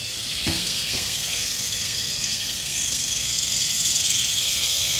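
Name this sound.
hiss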